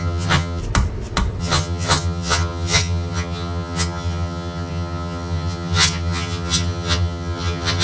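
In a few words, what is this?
ratchet wrench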